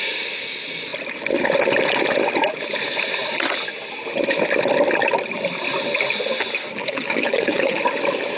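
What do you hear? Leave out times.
Scuba diver breathing through a regulator underwater.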